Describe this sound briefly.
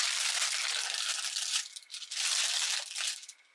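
A small battery-powered faucet pump running steadily, with a constant motor hum and water splashing into a steel basin as hands are washed under it.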